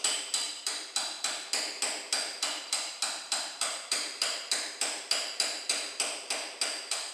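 Hand hammer striking in a fast, steady rhythm, about three or four blows a second, each blow with a short metallic ring, as poorly laid floor tiles are knocked out for removal. The hammering stops at the very end.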